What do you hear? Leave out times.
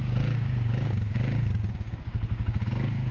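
Kymco MXU 300 ATV's single-cylinder engine running at low speed with a steady low drone as the quad creeps and turns.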